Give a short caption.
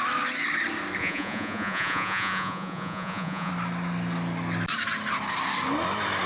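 Drift cars sliding through a corner: long tyre screeches over engines revving up and falling back again and again.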